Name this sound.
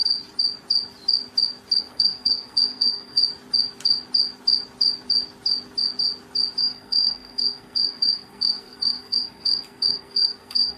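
insect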